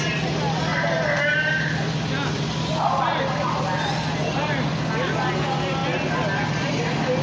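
Indistinct chatter of several voices over a steady low hum.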